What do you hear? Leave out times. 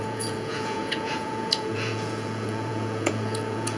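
Eating at a table: a fork picking up strawberry pieces and clicking lightly against a plate, with soft wet chewing.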